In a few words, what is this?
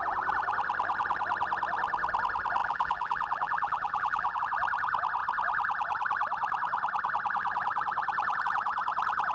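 siren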